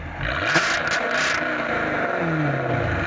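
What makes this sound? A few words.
car exhaust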